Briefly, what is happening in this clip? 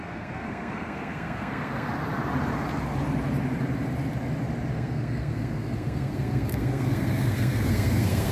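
Motor vehicle traffic: an engine hum with tyre noise that swells gradually.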